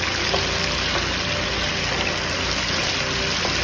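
Garlic sauce bubbling and sizzling steadily in a frying pan as it reduces, with a wooden spoon stirring through it.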